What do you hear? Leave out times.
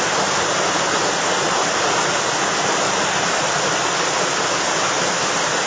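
Whitewater rushing steadily at the foot of a waterfall: a loud, even roar of churning river water.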